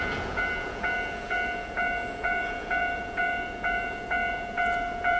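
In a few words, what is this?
level crossing bell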